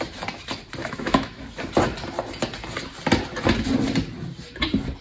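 Hands handling cardboard packaging while unboxing: a steady run of irregular rustles, small clicks and light knocks.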